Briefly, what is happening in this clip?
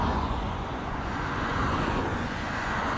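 Mountain bike riding noise: knobby tyres rolling over a gravel forest track, with wind and rattle on the camera, and a steady hum in the first part.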